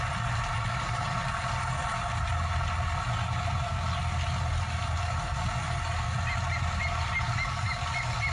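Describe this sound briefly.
Tractor engine running steadily.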